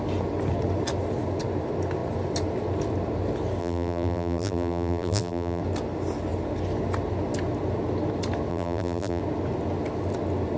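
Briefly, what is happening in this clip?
A steady low hum with small scattered clicks and smacks of someone eating noodles with chopsticks.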